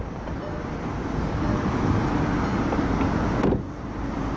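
A car door, that of a 2012 Volkswagen CC, is swung shut with a single loud thud about three and a half seconds in. Underneath is a steady low background of the car's 2.0-litre turbocharged four-cylinder idling.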